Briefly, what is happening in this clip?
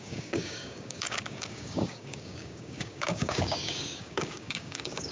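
Scattered clicks, scrapes and short metallic rattles of a tool fitted with a T30 Torx bit taking out the bolts of the plastic engine under-cover, with the loose bolts being handled. The louder rattles come in separate spells.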